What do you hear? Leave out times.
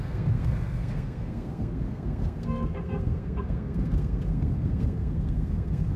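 A car driving at speed, heard from inside the car: a steady low rumble of road and wind noise.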